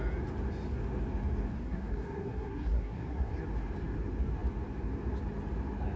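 Airliner cabin noise as the plane moves on the ground: a steady low rumble of engines and rolling wheels, with a constant hum.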